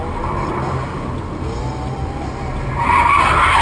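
Steady low road and engine rumble of a car, then about three seconds in a sudden loud noisy burst from a road accident.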